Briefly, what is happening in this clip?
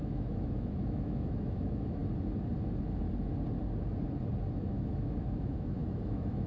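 Steady low rumble of an Airbus A321's engines and rushing air, heard inside the passenger cabin during the low descent to land.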